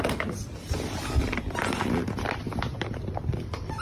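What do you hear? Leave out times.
Crinkling and rustling of an Orijen Six Fish dog food bag being handled, with faint scattered crackles and a soft thump.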